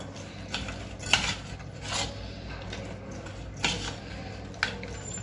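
Hands mixing marinated mutton chops and spice paste in a steel bowl: soft squelching of meat and paste with about half a dozen light clinks against the metal.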